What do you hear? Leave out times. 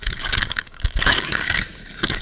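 Irregular sharp knocks and clicks from an underwater camera hanging on a mackerel handline, as the line and hooked fish jerk and bump it, over a steady hum.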